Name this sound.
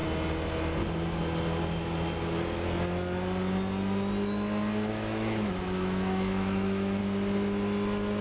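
race car engine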